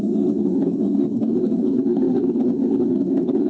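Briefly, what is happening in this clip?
Schumann resonance signal, Earth's electromagnetic resonance shifted up into the audible range, played back as a loud, steady, dense low hum with faint scattered clicks.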